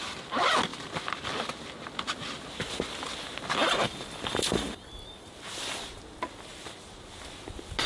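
A backpack's zip being pulled, with two rasping runs about a second and three and a half seconds in and rustling fabric between them. A sharp click follows just before the midpoint, then a few small ticks.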